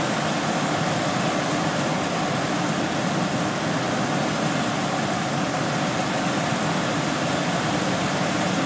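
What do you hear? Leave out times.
Heavy rain pouring down in a windy rainstorm: a loud, steady hiss of a downpour.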